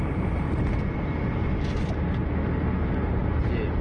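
Steady low rumble of a vehicle driving at speed on a highway, heard from inside the cabin: engine and road drone, with a brief hiss about halfway through.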